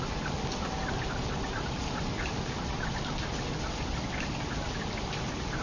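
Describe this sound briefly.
Steady rain falling onto water: an even hiss dotted with many separate drops splashing.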